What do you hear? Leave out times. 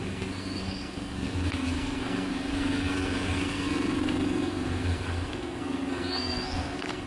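A motor vehicle's engine running nearby.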